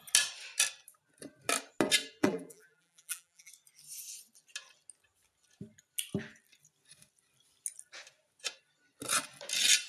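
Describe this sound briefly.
A metal spoon clinking and scraping against a large aluminium cooking pot as leftover rice is scooped out, with chewing in between, in irregular short bursts.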